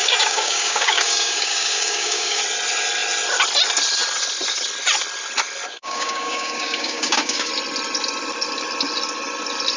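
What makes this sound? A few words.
shower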